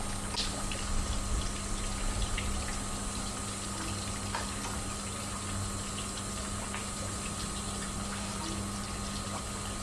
Sasino, summerhouse at Malinowa Road, yard - lazy fountain
lazy trickle of the fountain and a buzzing pump supplying the flow at the neighboring house.